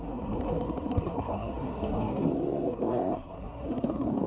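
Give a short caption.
Dirt bike engine revving up and down over and over as it is ridden hard.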